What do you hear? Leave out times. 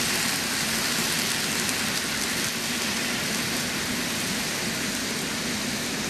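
Chicken frying in a pan with a steady sizzle.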